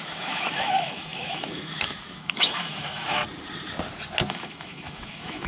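Handling of a baitcasting rod and reel: two sharp clicks, the second and louder one about four seconds in, with a quick rising swish between them.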